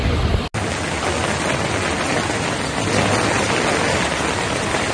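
Heavy rain falling, a steady even hiss, with a momentary dropout under a second in.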